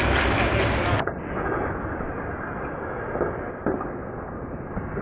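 Ice hockey play heard from the net: steady rink noise of skates on ice, broken about three and a half seconds in by two sharp clacks of stick and puck, the second louder.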